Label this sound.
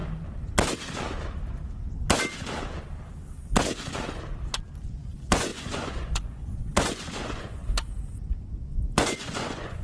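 rifle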